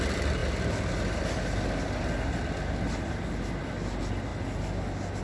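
Steady low engine hum with a constant background rumble, from heavy vehicles running somewhere in the yard.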